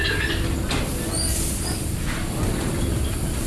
ticket passage with pneumatic doors at the exit of the subway station - people passing by - an safety anouncement
international city scapes - social ambiences and topographic field recordings
Paris, France